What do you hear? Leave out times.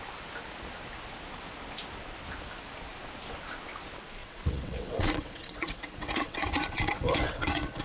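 Steady rain falling on a village yard and roofs.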